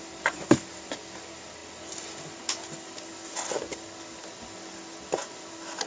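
Kittens playing on carpet with a fluffy rope toy: irregular soft thumps and scuffles of paws, with one sharper knock about half a second in, over a faint steady hum.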